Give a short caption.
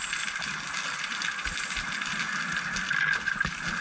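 Underwater ambience picked up through a dive camera's housing.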